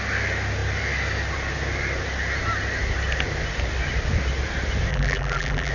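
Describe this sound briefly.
A steady background of many small overlapping bird calls.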